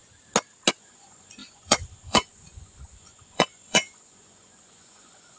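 Six sharp knocks in three quick pairs, from hand strikes while a fish trap is being built.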